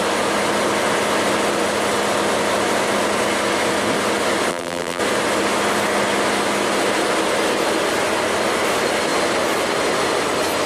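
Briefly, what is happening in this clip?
Steady hum and hiss of a stationary Tobu Spacia electric limited-express train's onboard equipment, with a few constant tones, running on unchanged.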